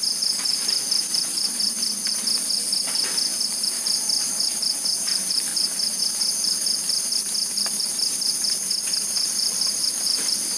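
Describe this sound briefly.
Night insects calling in a steady chorus.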